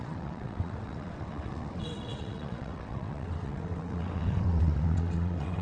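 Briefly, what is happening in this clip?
City street traffic: a steady wash of passing cars and buses with low engine rumble.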